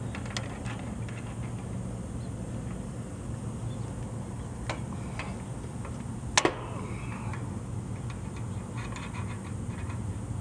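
Steady low background rumble, with a few sharp metallic clicks from pliers crimping and handling a butt connector on a wire. The loudest is a double click about six and a half seconds in.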